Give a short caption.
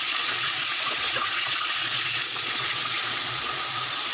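Sliced onions sizzling in hot cooking oil in a large metal pot, a loud, steady, dense hiss as they are stirred with a spatula.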